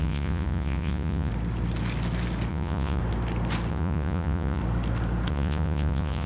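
Thin plastic courier mailer crinkling and crackling in irregular bursts as it is handled and worked open with dull scissors, over a steady low hum.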